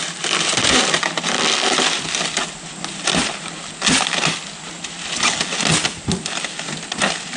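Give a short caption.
Plastic shrink wrap on a stack of foam insulation boards being cut and ripped off by hand: irregular sharp crackles and snaps.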